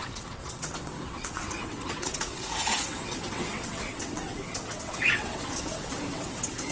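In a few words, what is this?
corella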